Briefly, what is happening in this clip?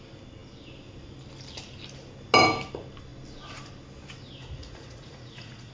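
Metal spoon stirring and scraping thick gram-flour batter in a stainless-steel bowl: faint scrapes and light taps.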